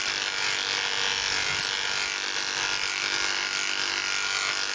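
Electric dog grooming clippers with a comb attachment running steadily, a constant motor buzz, as they trim the coat along a dog's leg.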